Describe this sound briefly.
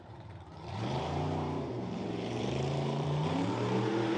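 Rough truck engine revving hard, its pitch climbing and dropping again and again as the throttle is opened and lifted.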